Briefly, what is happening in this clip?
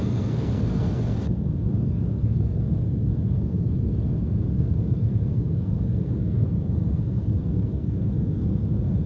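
Cabin noise of an Embraer ERJ-190 airliner climbing out just after lift-off: its two turbofan engines at takeoff thrust and the rushing airflow make a steady, loud low rumble.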